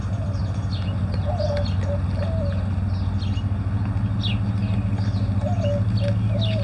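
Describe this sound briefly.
Birds calling around a feeder.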